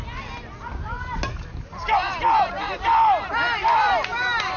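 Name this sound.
children shouting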